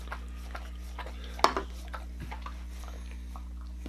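Dog licking spilled beer off a wooden table, a string of small wet clicks, with one sharp knock about one and a half seconds in. A steady low hum runs underneath.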